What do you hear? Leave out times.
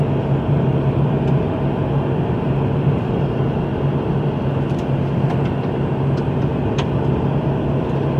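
Steady hum and road noise inside a moving car's cabin.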